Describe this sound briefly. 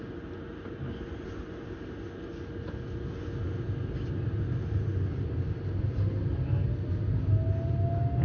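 Electric tram running with a low rumble and a steady hum.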